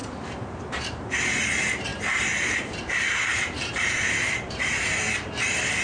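Aerosol spray can of lacquer, worked with a trigger grip, spraying in a string of short hissing bursts about half a second each with brief pauses between them.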